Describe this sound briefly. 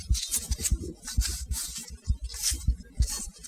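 Cotton cloth rubbing over a Zastava M70 pistol's frame in gloved hands: irregular wiping strokes with light handling knocks in between.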